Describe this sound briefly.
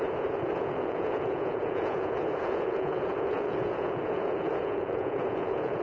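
Steady, loud wind rushing over the microphone.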